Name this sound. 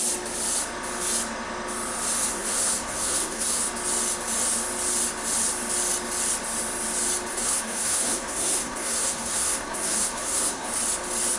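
airbrush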